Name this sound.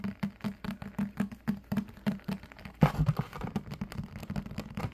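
finger tapping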